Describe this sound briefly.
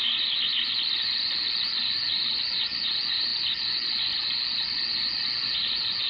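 Radio noise from a Stryker 10-meter transceiver's speaker: a steady, high-pitched squealing hiss that wavers throughout. It is an odd signal drifting across the 11-meter band, the kind most people would class as atmospheric noise.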